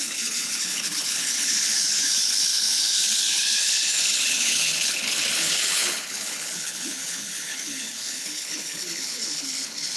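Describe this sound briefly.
Battery-powered Tomy toy train engine whirring as its small motor and gears drive it along plastic track.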